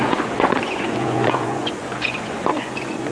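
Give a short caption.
A tennis rally.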